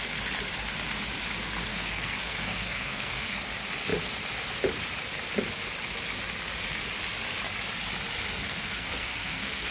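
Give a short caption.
Several small fountain jets spraying up and splashing back onto a shallow pond: a steady hiss of falling water.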